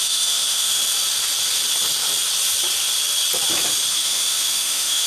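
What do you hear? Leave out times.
Steady high-pitched hiss, with a few faint knocks scattered through it.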